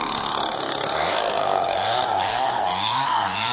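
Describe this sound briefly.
Two-stroke chainsaw cutting into the base of a thick teak trunk, held near full throttle. Its engine pitch dips and recovers again and again as the chain bogs and frees in the cut.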